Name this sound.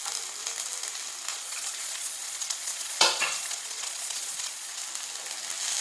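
frying food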